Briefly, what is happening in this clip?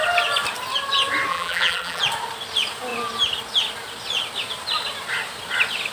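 Many small birds chirping quickly and irregularly.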